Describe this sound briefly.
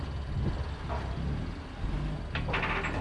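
BMW M3's engine running at low speed as the car creeps up onto a car trailer, with a few knocks and creaks as the front tire rolls up to the trailer's front bar.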